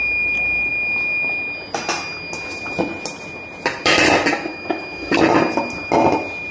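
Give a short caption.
Fish curry bubbling in a metal kadhai on a gas stove, with scattered pops and clicks, over a steady high-pitched tone.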